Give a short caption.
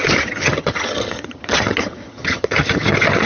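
A homemade paper bag being torn open and rummaged through by hand: paper crinkling, rustling and tearing in irregular bursts with short pauses.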